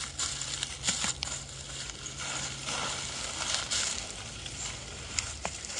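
Dry fallen oak leaves crunching and rustling in irregular bursts, with a few sharp crackles.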